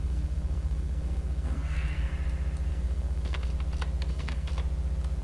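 Keystrokes on a computer keyboard: a quick run of typing about three seconds in and a few more keys near the end, over a steady low hum.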